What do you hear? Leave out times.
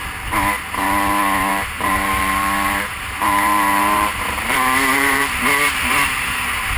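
Dirt bike engine under hard riding.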